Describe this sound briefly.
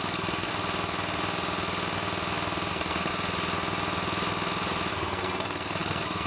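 A small single-cylinder petrol engine on an ATV's front rack runs steadily, driving the hydraulic pump of a Kranman forestry crane. Its note shifts a few times as the crane lifts and swings a load of brush.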